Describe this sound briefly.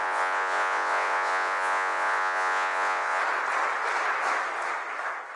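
Concert audience applauding.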